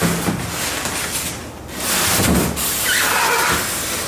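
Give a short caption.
Unboxing handling sounds: a polystyrene foam packing insert rubbing and scraping against a cardboard box as it is lifted out, with cardboard flaps rustling.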